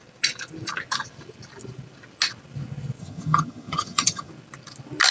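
Small sharp clicks and scrapes of a tape-wrapped metal hook prying at the plastic i7 TWS charging case as the circuit board is pulled out, with a louder rasping scrape near the end.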